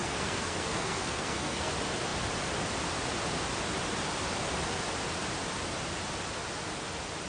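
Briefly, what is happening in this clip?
Steady rush of a waterfall's whitewater.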